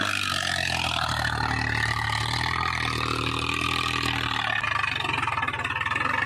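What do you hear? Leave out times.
Swaraj diesel tractor engine running hard under load as the tractor is held up on its rear wheels, its note shifting and revving up and down.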